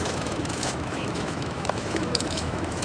Hofvijver, Den Haag Ice Skating